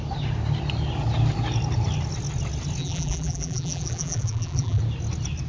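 Insect chirping in fast, even high-pitched pulses, starting a little under one and a half seconds in, over a steady low hum.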